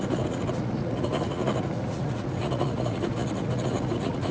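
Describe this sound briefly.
Fountain pen nib scratching across sketchbook paper in quick short strokes and scribbles, from an Amazon Basics fountain pen whose nib its user calls a bit scratchy.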